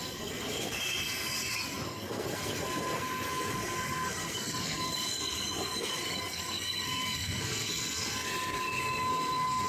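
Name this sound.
freight train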